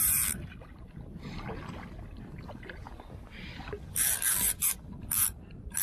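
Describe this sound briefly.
Fly reel's click-and-pawl drag buzzing in loud bursts, two early and several later.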